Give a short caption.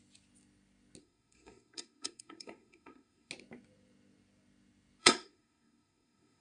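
Small metal clicks and taps of a screwdriver and a miniature ball bearing being fitted into a baitcasting reel's side frame, in place of a plastic bushing.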